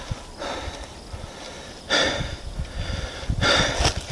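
A man breathing heavily close to a body-worn camera's microphone: three loud breaths about a second and a half apart, the last one loudest.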